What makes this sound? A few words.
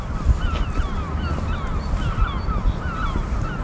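birds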